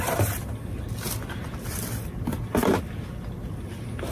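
Cardboard boxes and packed items being handled: faint rustling and shuffling, with one short, loud bump about three seconds in.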